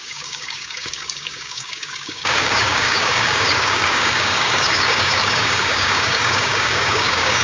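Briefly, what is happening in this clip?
Shallow stream running over rocks.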